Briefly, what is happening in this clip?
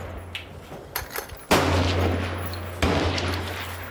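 About five gunshots on an outdoor range, each trailing off in a long echo off the surrounding hills.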